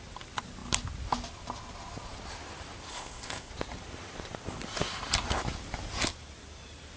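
Light rustling with scattered sharp clicks, the loudest cluster about five to six seconds in, stopping abruptly just after six seconds.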